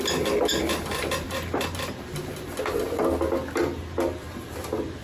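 Irregular knocks and clicks as a plastic cutting pad and die are run through and handled on a roller die-cutting machine.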